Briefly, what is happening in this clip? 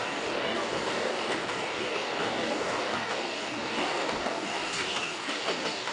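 An R160A subway train idles at the platform with a steady electrical hum.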